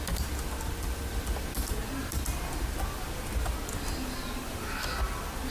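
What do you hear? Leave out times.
Typing on a computer keyboard: irregular, scattered keystrokes as code is entered, over a steady low hum.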